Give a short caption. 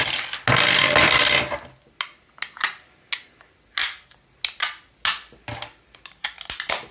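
Hands handling a Samsung BN59 TV remote's plastic case and two AA batteries.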